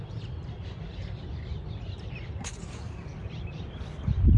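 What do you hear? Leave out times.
Many small birds chirping and calling over outdoor background noise.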